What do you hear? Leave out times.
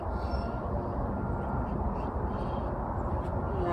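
Steady low background rumble.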